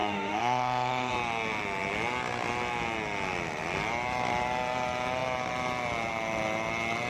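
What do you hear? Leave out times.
Chainsaw ripping a coconut-palm log lengthwise.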